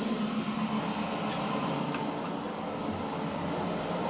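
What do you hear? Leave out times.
Steady mechanical hum and rumble of machinery inside a submarine's compartments.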